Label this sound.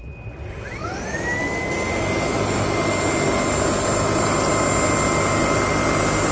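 vacuum cleaner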